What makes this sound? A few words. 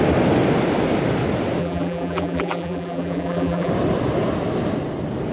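ocean surf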